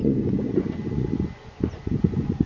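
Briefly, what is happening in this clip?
Wind buffeting the microphone in uneven gusts, with a faint steady whine from a radio-controlled B-25 bomber model flying overhead.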